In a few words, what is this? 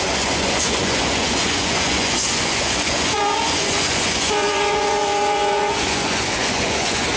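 freight train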